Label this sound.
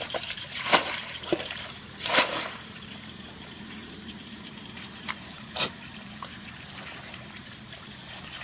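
water splashing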